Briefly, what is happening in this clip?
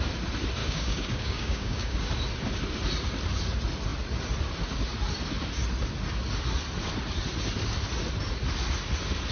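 A freight train's boxcars and tank cars rolling steadily past: a continuous low rumble of steel wheels on rail that keeps an even level throughout.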